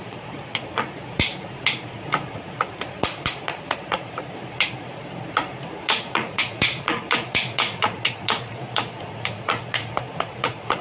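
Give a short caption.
Knife chopping raw chicken into mince on a plastic cutting board.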